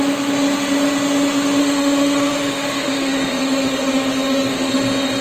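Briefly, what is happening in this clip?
Electric meat grinder's motor running steadily under load while extruding kibbeh dough through its mincing plate.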